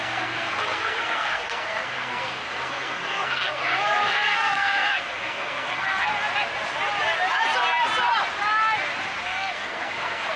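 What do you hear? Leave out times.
Outdoor soccer-field ambience: steady open-air noise with players' shouts from across the pitch.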